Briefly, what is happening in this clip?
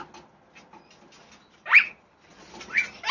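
Birds calling: a run of quick stuttering notes.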